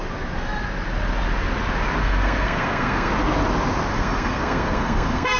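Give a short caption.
Street traffic with a car driving past.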